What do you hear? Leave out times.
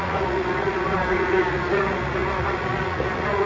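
Housefly buzzing in flight around a room, one continuous wing buzz whose pitch wavers slightly as it moves, over quiet room tone.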